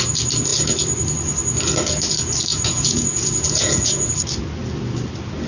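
Hands pressing and patting spiced minced beef into a flat patty, giving faint soft pats. Under them runs a steady, high-pitched pulsing tone that cuts off suddenly about four seconds in.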